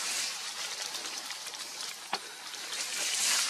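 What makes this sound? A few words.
leaf rustling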